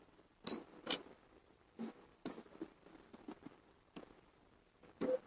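Eating sounds: fried fish being pulled apart with the fingers and chewed, heard as about a dozen short, crisp clicks and smacks at irregular intervals.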